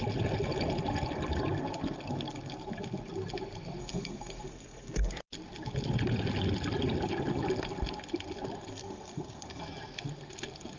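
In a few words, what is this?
bubbles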